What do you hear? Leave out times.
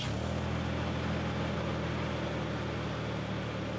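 2011 Toyota Tacoma on its stock exhaust.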